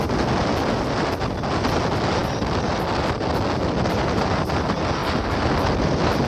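Steady wind buffeting the microphone on the bow of a moving speedboat, mixed with the rush of the boat and the sea.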